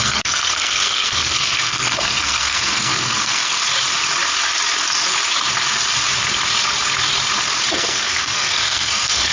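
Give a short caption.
Raw chicken pieces sizzling in hot oil in a kadai, a steady frying hiss.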